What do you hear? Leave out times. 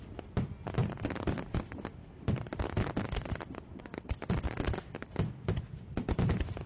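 Japanese aerial firework shells bursting in rapid succession: a dense, continuous barrage of booms with crackling in between, with no real pause.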